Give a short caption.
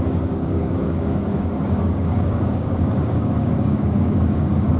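Intercity bus engine droning steadily while cruising, heard from inside the cabin, over a steady noise.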